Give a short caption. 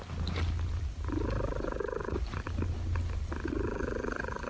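Domestic cat purring while napping.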